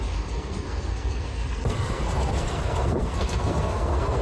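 Steady low rumble inside a moving non-AC Indian Railways passenger coach: train wheels running on the rails. The sound shifts abruptly about two seconds in.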